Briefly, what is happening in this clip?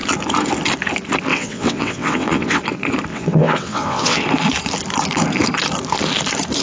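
Close-miked chewing of sweet potato pizza, with crunching crust, crackles and wet mouth sounds.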